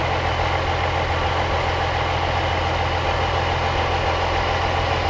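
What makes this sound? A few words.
truck engine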